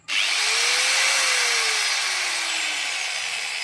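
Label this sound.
angle grinder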